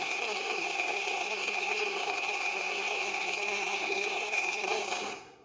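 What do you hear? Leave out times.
Preethi Crown electric mixer grinder grinding soaked rice with jaggery syrup into batter.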